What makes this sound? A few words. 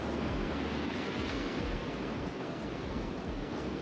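ocean waves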